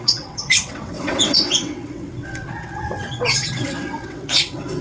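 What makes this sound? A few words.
lovebird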